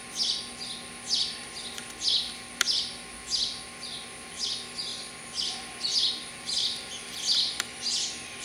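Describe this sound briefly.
House sparrow chirping.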